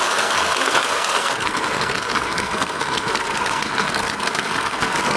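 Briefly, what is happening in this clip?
Small electric drive motors of a home-built RC tracked vehicle whirring as its tracks clatter and crunch over gravel.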